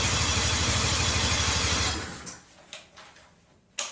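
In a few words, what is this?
snowmobile engine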